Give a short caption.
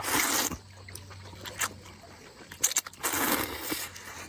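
Noisy slurping and chewing of spicy rice noodles in broth.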